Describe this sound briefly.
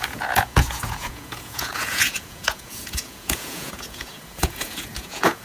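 Hands handling cardstock and a red rubber stamp on a craft table and stamping platform: scattered light rustles and taps.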